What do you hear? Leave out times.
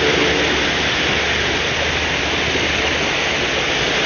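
Shallow sea water washing and rippling over sand at the sea's edge: a steady, even hiss.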